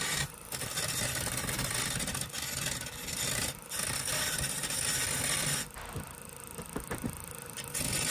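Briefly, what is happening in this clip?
Hand-held turning gouge cutting into a wooden baluster blank spinning on a wood lathe: a continuous, rapid chattering rasp as the wood is roughed down and shavings fly.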